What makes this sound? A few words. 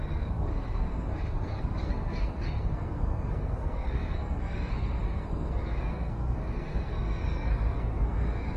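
animal call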